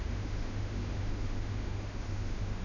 amsterdam, prinsengracht, inside hotel room
inside a hotel room, windws open the fan running
city scapes international - social ambiences and topographic field recordings
11 July 2010, 13:15